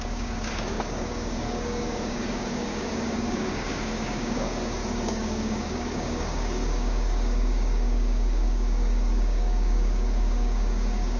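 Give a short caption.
Steady mechanical hum of a train standing at a railway station platform.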